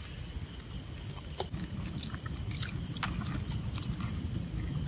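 Steady, high-pitched chirring of night insects over a low background rumble, with a few faint clicks, the sharpest about one and a half seconds in.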